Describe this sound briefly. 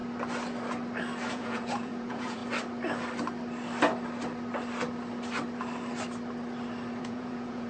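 Plastic body-filler spreader scraping and smearing glazing spot putty across a truck fender's patch panel: irregular short scrapes and clicks.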